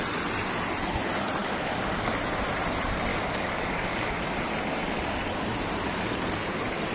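Steady rush of heavy rain and muddy runoff water flowing across flooded farm fields.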